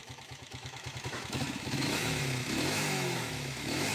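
Honda TMX 155 single-cylinder four-stroke engine running, idling with even pulses and then revved up and down from about one and a half seconds in. It is misfiring, and it has the clacking 'lato-lato' engine noise that the mechanic puts down to a worn timing gear.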